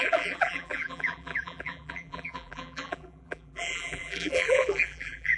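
A person laughing in short giggling bursts, once at the start and again about four and a half seconds in.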